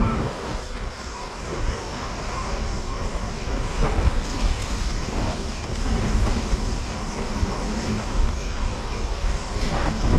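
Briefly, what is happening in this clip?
Mountain bike riding fast down a rough dirt trail: tyres rumbling over the ground and the bike clattering, with a few louder knocks and a steady low buffeting noise on the action camera's microphone.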